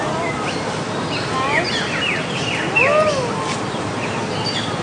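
Park ambience: scattered short bird chirps and calls over a steady background hush, with faint distant voices, and one louder arched call about three seconds in.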